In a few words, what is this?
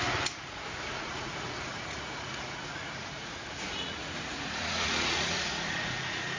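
street ambience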